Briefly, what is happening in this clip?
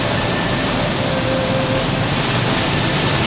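Steady rushing background noise.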